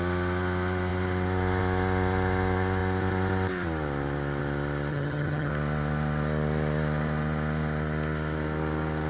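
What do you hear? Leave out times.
Honda CBR125R's single-cylinder four-stroke engine running through a replica Akrapovic exhaust while the bike is ridden hard through the gears. The note rises under throttle and drops sharply at each upshift, with one stretch where it falls away as the bike slows.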